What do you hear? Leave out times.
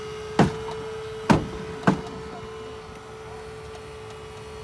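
Hydraulic rescue tool (jaws of life) cutting into a minivan's door pillar: its power unit hums steadily at one pitch while the car body gives way in five sharp cracks.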